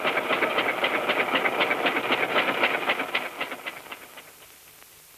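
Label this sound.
machine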